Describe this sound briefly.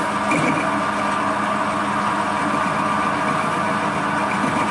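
Small metal lathe running with its chuck spinning: a steady mechanical hum with several held tones from the motor and spindle gearing.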